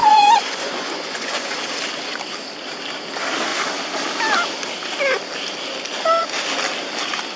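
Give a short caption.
Macaques giving short squeaky calls.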